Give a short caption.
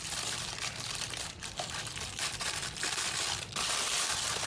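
Plastic packaging handled and unwrapped by hand: a plastic mailer bag and bubble wrap crinkling and rustling throughout, with many sharp crackles.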